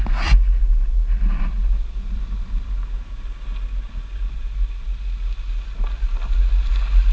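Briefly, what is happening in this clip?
Dirt bike engines running and revving.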